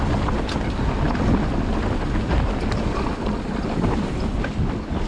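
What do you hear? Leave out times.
Mountain bike riding fast down a dirt trail: wind buffeting the camera microphone over the tyres rolling on dirt, with frequent knocks and rattles from the bike over bumps.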